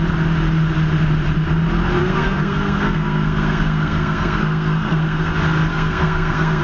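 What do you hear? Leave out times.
Superclass ski race boat's engine running flat out at racing speed, heard from on board with a rush of wind and water.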